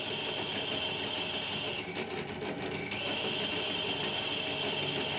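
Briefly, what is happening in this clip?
Bench drill running with a 6 mm diamond-coated bit grinding through a wetted ceramic plate: a steady, high-pitched grinding.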